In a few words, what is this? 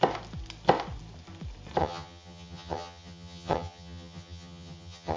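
knife chopping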